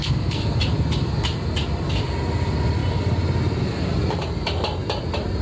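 Metal spatula clacking and scraping against a wok as fried rice is stir-fried, in quick runs of strikes near the start and again about four seconds in, over the steady rumble of a gas wok burner.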